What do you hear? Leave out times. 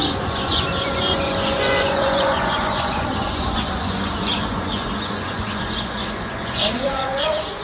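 Small birds chirping, many quick short high calls overlapping, over a low steady outdoor hum.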